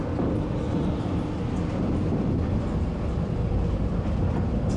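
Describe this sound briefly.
A tram running on its rails, heard from on board.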